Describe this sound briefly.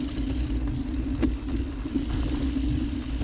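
Mountain bike rolling down a dirt singletrack, heard as wind and tyre-and-trail rumble on the bike's camera microphone.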